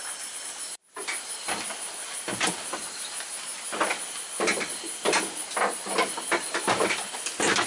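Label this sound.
footsteps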